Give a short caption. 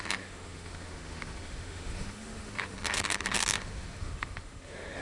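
Onboard-camera sound from an electric Flyzone Cessna 182 RC model as it lands and rolls out: steady wind rush and a low hum, with scattered knocks and rattles.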